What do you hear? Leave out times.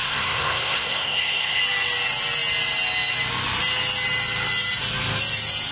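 Power tool running continuously under changing load, a harsh grinding, rasping noise with a whine that wavers up and down in pitch.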